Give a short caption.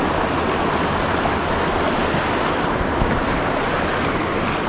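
Creek water rushing steadily through a shallow rapid.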